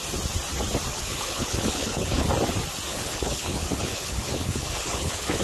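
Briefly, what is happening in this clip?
Storm wind rushing steadily and buffeting the microphone.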